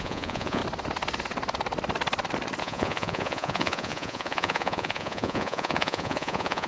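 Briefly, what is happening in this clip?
MH-60 Seahawk helicopter running on a carrier flight deck: the steady whine and rush of its twin turboshaft engines and turning rotor, with scattered clicks and knocks.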